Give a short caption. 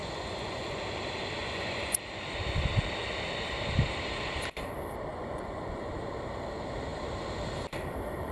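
Steady rushing noise of jet airliner engines as cargo jets taxi and land.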